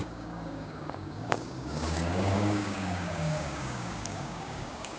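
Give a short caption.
Street noise with a low rumble.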